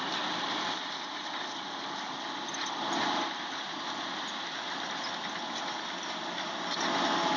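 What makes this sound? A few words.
tractor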